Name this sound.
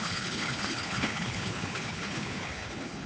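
toy train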